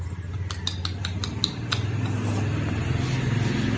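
A steady low motor hum that grows louder about halfway through. In the first two seconds there is a quick run of about eight light clicks.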